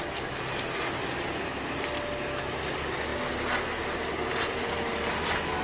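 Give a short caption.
Toyota FJ Cruiser's V6 engine pulling steadily up a rough dirt track.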